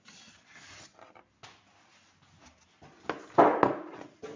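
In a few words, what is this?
plastic bag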